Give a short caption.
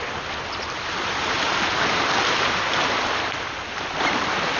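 Small waves washing against a rocky shore.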